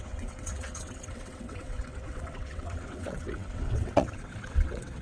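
Water trickling and lapping around the boat, with a faint steady hum underneath. A sharp knock about three and a half seconds in and a low thump just after.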